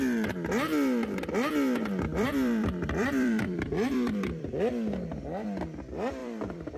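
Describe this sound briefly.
BMW S1000RR four-cylinder sportbike engine breathing through an Akrapovič exhaust.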